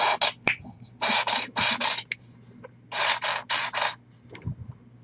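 A small dropper bottle of Shield Brown acrylic paint being shaken by hand, in short runs of two to four shakes at about four a second with pauses between. There is one sharp click about two-thirds of a second in. The bottle is nearly empty.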